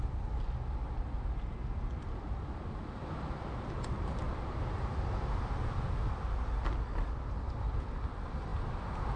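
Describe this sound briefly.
Steady rumbling road noise of a bicycle ridden on asphalt, with car traffic alongside.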